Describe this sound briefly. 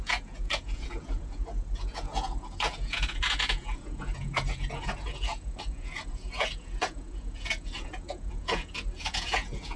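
Small scissors snipping paper in many short, irregular cuts while trimming around a printed image.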